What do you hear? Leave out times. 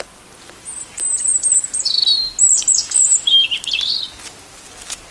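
Small songbirds singing in short bursts of high, quick chirping phrases, several times over a quiet background.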